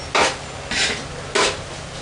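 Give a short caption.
Drywall taping knife spreading quickset setting compound over mesh tape on a ceiling patch and scraping excess off on the edge of the mud pan: a series of short scrapes.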